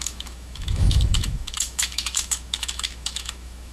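Typing on a computer keyboard: a faint, irregular run of keystrokes as a name is typed in.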